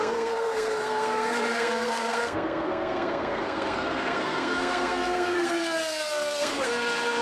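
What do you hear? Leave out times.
Ford Cosworth DFV V8 of a 1979 Ligier JS11 Formula One car running at racing speed. Its high engine note climbs and drops sharply again and again as it changes gear and comes on and off the throttle through the corners.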